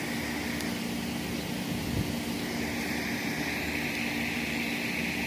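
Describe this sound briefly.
Steady low droning hum over a constant hiss.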